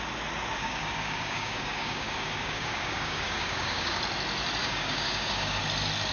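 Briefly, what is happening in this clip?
Bobcat 331 compact excavator's diesel engine running steadily as it digs, heard from a distance and mixed with passing road traffic.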